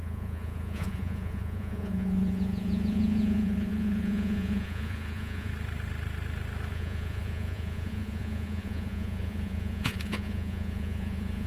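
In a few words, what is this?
wheel loader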